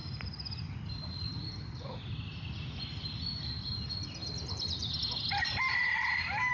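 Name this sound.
rooster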